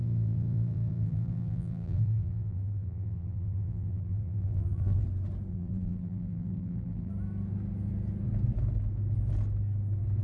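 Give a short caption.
Engine and road noise heard inside the cabin of a Mazda6 running a turbocharged 2.3-litre Mazdaspeed6 four-cylinder, breathing through a full 3-inch single-exit exhaust with an Apexi N1 muffler, while it drives along.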